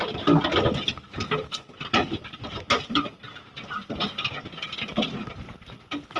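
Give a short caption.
Piglets moving about on a pickup truck's steel bed: irregular hoof taps and scuffs on the metal, with a few short animal noises.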